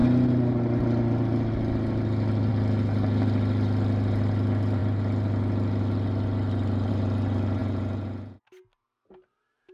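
A C8 Corvette's V8 starting: it catches with a brief rev flare, then settles into a steady, loud idle through the quad exhaust. It cuts off abruptly near the end.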